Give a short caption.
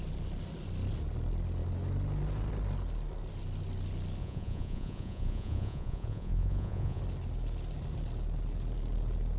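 Jabiru LSA-55 light aircraft's engine and propeller running at taxi power, heard from inside the cockpit. The engine note rises and falls several times as the throttle is worked.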